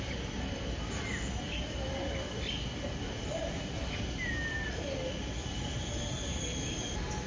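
Outdoor garden ambience: a steady low rumble with a few faint bird chirps, one of them a short falling call about four seconds in, over a thin steady high-pitched hum that stops about six and a half seconds in.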